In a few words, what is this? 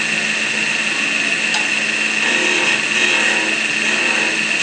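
wood lathe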